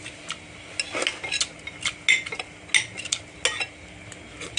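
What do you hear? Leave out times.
Metal spoons clinking and scraping against ceramic bowls and plates during a meal, in scattered irregular clinks.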